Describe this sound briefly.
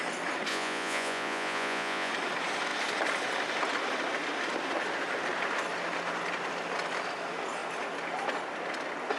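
Passenger coach wheels running on the track, heard from an open coach window.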